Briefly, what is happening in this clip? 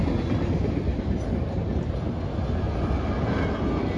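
Freight cars of a Norfolk Southern manifest train (autoracks and covered hoppers) rolling past at close range: a loud, steady rumble of steel wheels on rail with a clickety-clack over the joints and a couple of sharper clanks.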